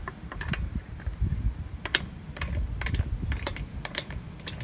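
Steel lug nuts being spun by hand onto the wheel studs: a run of light, irregular metallic clicks and rattles as they thread on.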